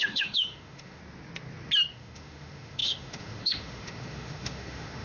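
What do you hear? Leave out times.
Javan pied starling calling loudly.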